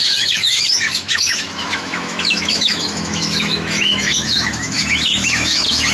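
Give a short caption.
Black-collared starlings (jalak hongkong) calling in a cage: a dense, unbroken stream of harsh squawks and chatter.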